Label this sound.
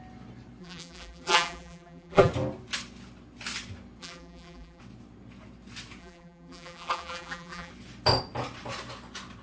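dishes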